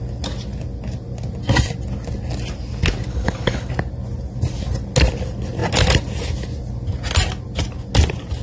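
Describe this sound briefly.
Handling noise from a stiff camera mount being worked to shift the view: scattered sharp clicks and knocks with some scraping, irregular and spaced out.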